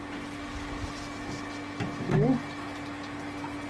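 Swimming-pool filter pump running with a steady hum and water rushing through the filter, backwashing the accumulated dirt out to waste. A single loud knock about two seconds in.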